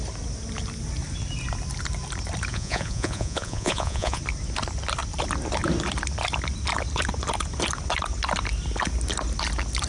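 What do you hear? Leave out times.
A dog lapping and chewing thin ragi malt porridge with kibble from a stainless steel bowl.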